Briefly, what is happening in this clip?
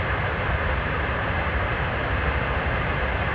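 Avro Vulcan's Rolls-Royce Olympus turbojet engines running on the ground during an engine test: an even, unbroken jet roar with a strong hissing band in the upper middle and a low rumble beneath.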